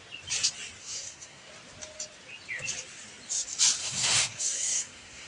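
Ballpoint pen scratching over ruled notebook paper in short, faint strokes, the loudest about three and a half to five seconds in.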